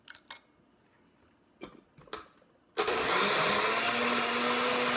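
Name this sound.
blender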